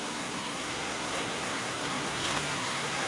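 A small engine running close by over the steady din of a busy market, its hum strongest in the middle seconds.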